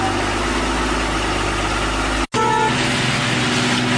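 A heavy goods truck's diesel engine runs with a steady low drone. About halfway through, the sound cuts out for an instant and comes back as a higher engine note, with a short horn toot lasting about half a second.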